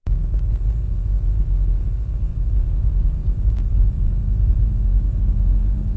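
A low, steady rumble, cut off for an instant just after the start. A faint low hum joins it about two and a half seconds in.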